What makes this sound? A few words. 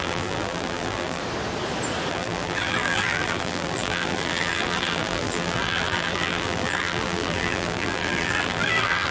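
macaw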